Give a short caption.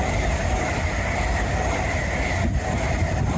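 Electric express passenger train running through a station without stopping, growing louder as it approaches and loudest as the coaches pass, with a steady whine over the rushing rail noise. After a sudden break it goes on as rougher, gusty noise while the train runs away.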